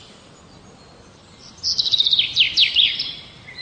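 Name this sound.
bird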